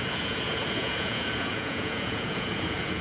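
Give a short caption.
Melbourne suburban electric train arriving at the platform and slowing to a stop, with a steady high-pitched whine and wheel squeal.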